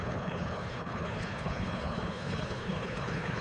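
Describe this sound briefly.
Dassault Falcon 900EX business jet taxiing, its three Honeywell TFE731 turbofans running at low power with a steady hiss and a thin high whine.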